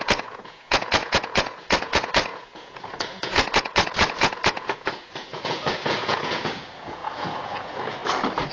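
Paintball markers firing rapid strings of shots, at about eight shots a second, in several bursts. The shots thin out to scattered single pops in the second half.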